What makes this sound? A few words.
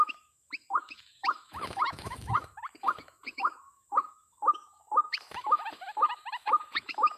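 waterhen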